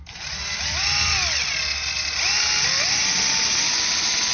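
Cordless electric screwdriver driving a screw into a wall plate. Its motor whine glides up and down in pitch twice, then gets louder about halfway through and holds a steady pitch until it stops.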